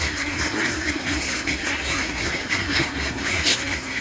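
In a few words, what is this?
duck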